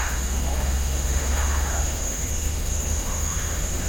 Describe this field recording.
ambiance enregistrée sur le tournage de bal poussiere dhenri duparc